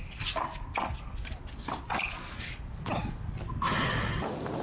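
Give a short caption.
Racquetball rally on an outdoor concrete court: irregular sharp smacks of the ball off the racquets and the concrete front wall, mixed with the players' footsteps and shoe scuffs.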